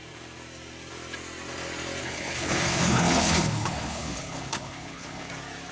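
Motorcycle riding past close by, its engine swelling to a peak about three seconds in and then fading away, with a single sharp click a little later.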